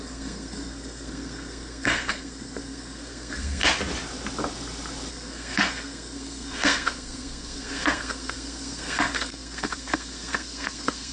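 Chef's knife slicing through radishes and striking a plastic cutting board: single sharp cuts a second or two apart, then a quicker run of lighter cuts near the end.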